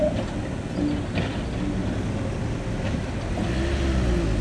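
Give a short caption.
Konstal 105N trams running along the street track, their wheels rumbling over the rails, mixed with passing road traffic.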